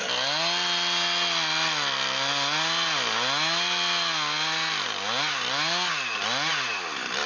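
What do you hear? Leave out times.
Chainsaw cutting through the trunk of a small evergreen, its engine pitch rising and falling over and over as the chain bites into the wood.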